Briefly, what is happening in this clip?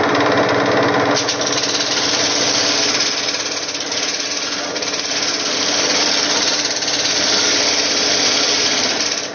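Woodworking power tool cutting and shaping a chestnut workpiece.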